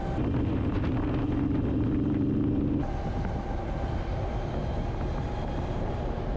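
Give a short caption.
Harley-Davidson LiveWire electric motorcycle riding at speed: loud wind and road rush with a steady high whine from the electric motor.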